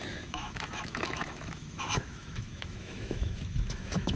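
Scattered knocks and scrapes on wooden deck boards as a landed chain pickerel drops and flops on the deck, with a few sharp single knocks spread irregularly through it.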